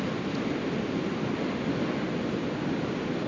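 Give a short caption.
Steady, even rush of flowing creek water.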